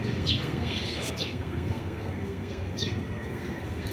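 Small birds chirping: a handful of short, high chirps, each sliding downward, at irregular intervals over a low, steady street rumble.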